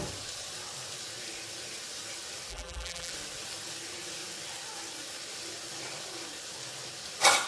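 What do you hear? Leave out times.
Red chili paste frying in a wok, stirred with a metal spatula that gives a few sharp knocks against the pan.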